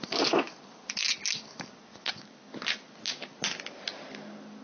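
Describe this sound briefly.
A plate smashing.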